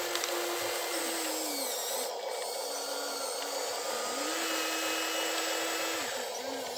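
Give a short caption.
Electric motors and gears of a Huina 1593 RC excavator whirring as it moves its arm and bucket through the soil, in several runs that rise in pitch, hold and drop, over a steady hum.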